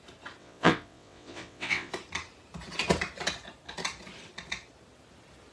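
Plastic Distress Oxide ink pad cases being handled: a lid pulled off and the pads set down on a craft mat, giving a series of sharp plastic clicks and taps. One loud click comes about a second in, then a flurry of clicks, and they stop about five seconds in.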